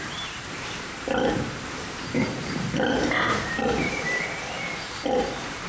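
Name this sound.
pig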